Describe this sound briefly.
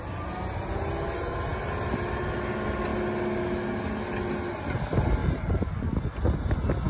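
Heavy snowplow dump truck's diesel engine running as it drives past close by, pushing snow with its front plow blade.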